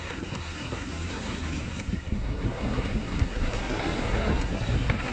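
Wind rushing over the microphone of a camera on a mountain bike descending a dirt trail at speed, over a steady low rumble of tyres and rattling of the bike.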